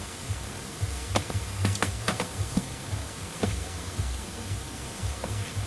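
Small light clicks of a wooden orange stick tapping against a clear plastic case of nail sticker circles as the dots are picked out: a quick cluster between about one and three seconds in, then a few scattered taps. A faint low hum runs underneath.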